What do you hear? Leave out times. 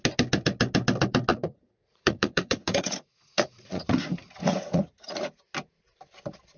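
Claw hammer striking a wooden pallet in many quick runs of blows, knocking the slats and blocks apart.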